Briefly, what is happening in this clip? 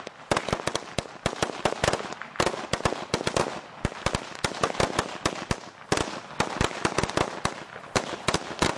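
A long homemade string of about 10,000 firecrackers going off in a rapid, continuous stream of bangs.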